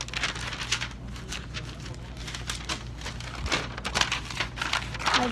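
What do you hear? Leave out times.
Paper pages of a spiral-bound sketchbook being flipped and handled, with repeated irregular rustles and crinkles.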